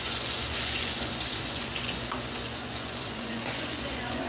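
Chicken pieces sizzling and frying in oil and butter in a large non-stick pan over high heat, browning. Two brief clicks sound over the steady sizzle about halfway through and again near three-quarters of the way.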